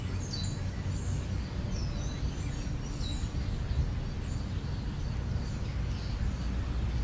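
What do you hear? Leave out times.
Outdoor ambience: birds chirping here and there over a steady low rumble.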